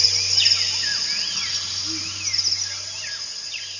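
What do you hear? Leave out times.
Night-time ambience of a steady, pulsing cricket-like insect chorus with repeated rising-and-falling bird calls over a low steady hum, fading out gradually.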